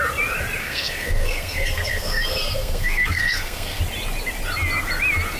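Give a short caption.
Lekking male black grouse: a steady, continuous bubbling chorus.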